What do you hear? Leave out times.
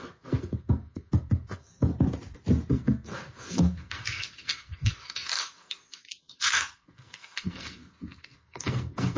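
Handling noise from a small plastic object: irregular clicks, knocks and rustles.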